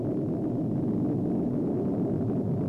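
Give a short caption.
Atlas-Agena rocket roaring at liftoff.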